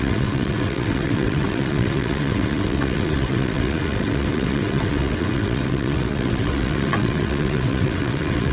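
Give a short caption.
Pan of sugar syrup boiling hard on a stove, a steady low rumbling hiss.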